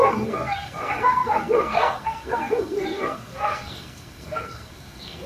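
A dog barking faintly in short, irregular calls, with birds calling, quieter for a couple of seconds near the end.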